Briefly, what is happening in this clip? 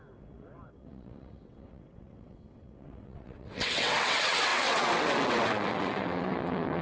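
High-power rocket lifting off on an M1939 solid-fuel motor.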